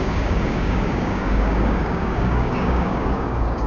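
Steady outdoor street ambience with a heavy, uneven low rumble and no distinct events.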